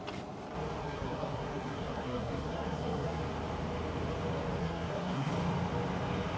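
Vehicle engine running with a steady low hum. It comes in abruptly about half a second in and grows slightly louder.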